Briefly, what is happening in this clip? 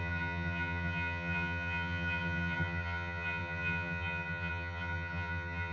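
Railroad grade-crossing warning bells ringing steadily. Under them.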